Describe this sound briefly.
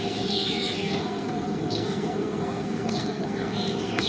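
Small birds chirping over and over, many quick high downward-sweeping chirps, over a steady background hum.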